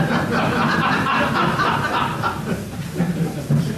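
Audience laughter: many people chuckling at once at a joke, dying away after about two and a half seconds.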